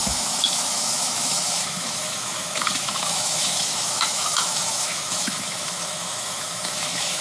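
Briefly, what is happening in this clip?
Kitchen faucet running into a stainless steel sink while a glass bottle is rinsed out by hand.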